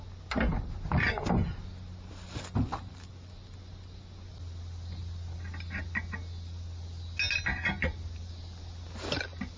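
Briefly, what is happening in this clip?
Scattered metallic clanks and thumps of heavy wrenches on a truck wheel's lug nut as a man stands and shifts his weight on them, with footsteps in dry grass.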